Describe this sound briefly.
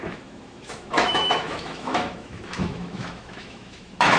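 Gas range oven door opening and a metal sheet pan sliding onto the oven rack: clattering and scraping of metal on metal.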